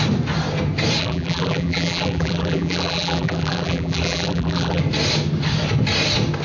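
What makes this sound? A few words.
hand plane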